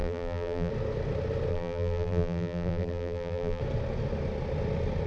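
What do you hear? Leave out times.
KTM 890 Adventure R's parallel-twin engine running as the motorcycle rides along, with steady road noise; the engine note rises and falls a few times with the throttle.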